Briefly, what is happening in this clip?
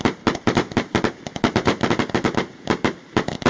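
Consumer fireworks grand finale: a dense barrage of rapid bangs and pops as shots fire in quick succession from ground tubes.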